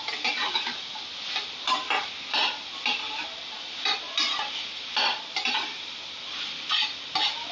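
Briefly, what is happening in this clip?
Chopped French beans being stirred and sautéed in masala in a kadhai: irregular scrapes and taps of the spatula against the pan over a faint, steady sizzle.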